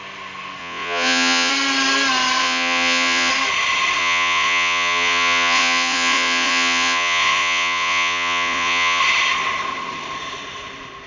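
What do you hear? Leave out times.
Polaris Switchback Assault snowmobile's two-stroke engine breathing through a Bikeman Velocity aftermarket trail can, heard from on board.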